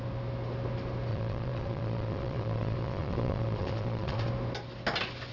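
Hands pressing raw chicken into a dry Parmesan-and-breadcrumb coating on a ceramic plate: soft crumbly scraping over a steady low hum. A few sharp clicks come near the end, the loudest about five seconds in.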